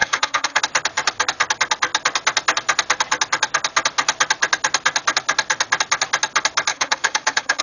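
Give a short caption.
Nordic Ware Micro-Go-Round wind-up microwave turntable ticking rapidly and evenly as its spring-driven clockwork turns the platter.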